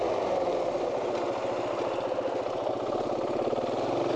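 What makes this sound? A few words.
motorcycle engine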